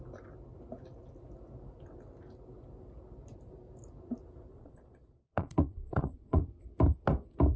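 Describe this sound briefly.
Low room hum with a few faint clicks.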